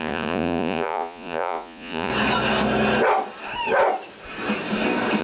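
A dog barking, about four short barks, over the steady sound of a television programme.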